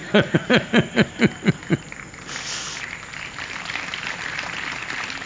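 A man laughing into a close microphone: about nine rhythmic 'ha' pulses over two seconds, each falling in pitch, then a faint, even background murmur.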